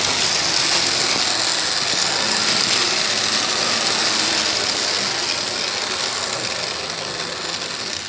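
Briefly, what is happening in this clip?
HO-scale model passenger train running along the track, a steady mechanical whir and rattle.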